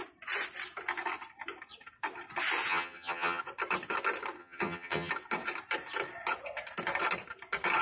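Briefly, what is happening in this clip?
A cat scratching its claws on a wooden table leg.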